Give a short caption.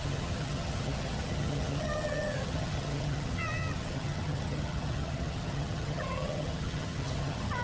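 Cat meowing.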